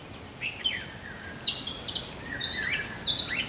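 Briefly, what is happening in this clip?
Small birds calling in bursts of quick, high chirps that slide down in pitch.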